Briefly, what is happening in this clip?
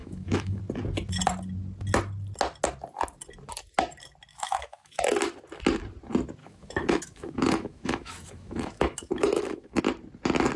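Close-miked biting and chewing of a block of dry chalk: rapid, dry crunches and crackles in three runs, with two brief pauses between them.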